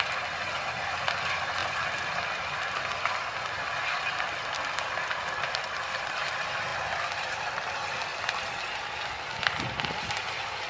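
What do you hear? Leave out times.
A caravan and wooden shed burning fiercely.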